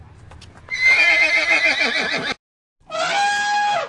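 A horse neighing: one long warbling whinny starting about a second in that cuts off abruptly, followed by another loud call near the end.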